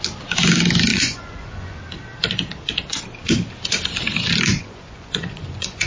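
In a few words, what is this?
magnetic balls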